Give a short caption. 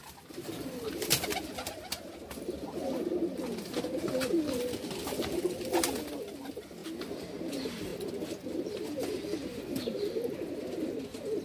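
Many domestic pigeons cooing at once in a loft, a continuous overlapping chorus of low coos, with a few sharp knocks scattered through it.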